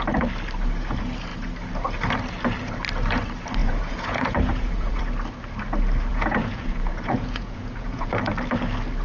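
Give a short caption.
Kayak paddle strokes.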